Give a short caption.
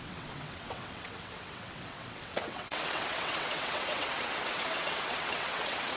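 Heavy rain falling steadily.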